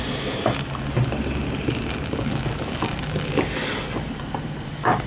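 Small screw being turned into a model armour part with a precision screwdriver: faint scraping and small clicks as it goes in, then two sharp clicks near the end.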